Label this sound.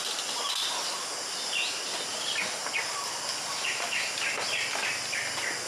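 rooster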